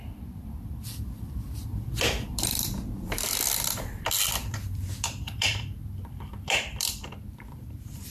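Hand ratchet with a Torx bit socket clicking in short irregular runs as the motorcycle's front brake caliper mounting bolts are loosened and backed out, with a few sharper single clicks.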